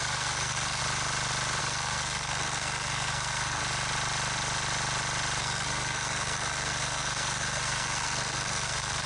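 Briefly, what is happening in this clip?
Rotakt walk-behind tractor's engine running steadily as its rotary tiller churns the orchard soil.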